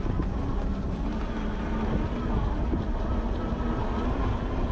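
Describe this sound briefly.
Sondors Fold X electric folding bike being ridden on pavement: a steady rumble with a humming tone from the rear hub motor.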